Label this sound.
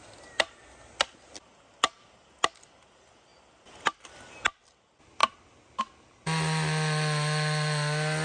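chisel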